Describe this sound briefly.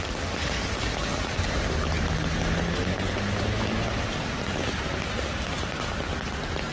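Steady rain falling on wet pavement, a dense patter of drops over an even hiss.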